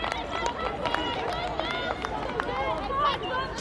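Women's voices shouting and cheering just after a goal, many short high calls overlapping, with a few sharp clicks scattered through.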